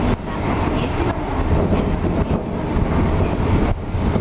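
Shōnan Monorail's rubber-tyred suspended car running through a tunnel, heard from inside the car: a steady, dense running noise with two brief dips in level.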